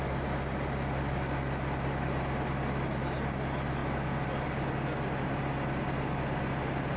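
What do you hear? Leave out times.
Loud, steady engine and cabin noise of a light aircraft in flight, a low drone with a steady hum.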